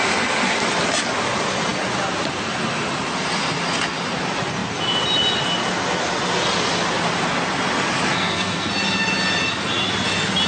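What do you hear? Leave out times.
Steady hum of traffic on a busy city road, with short horn toots now and then and a few light clinks of steel serving ware.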